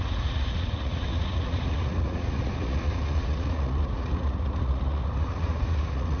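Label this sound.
wind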